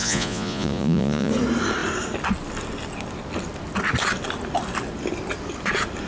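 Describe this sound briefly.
Close-miked biting and chewing of sauce-coated sweet and sour chicken, with many short, sharp mouth clicks and smacks scattered throughout.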